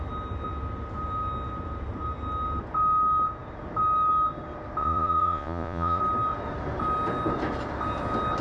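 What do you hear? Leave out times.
Backup alarm on heavy equipment beeping steadily as a machine reverses, over a diesel engine running.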